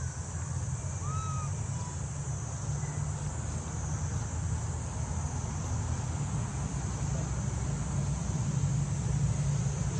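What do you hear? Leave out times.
Steady high-pitched drone of insects over a low steady hum.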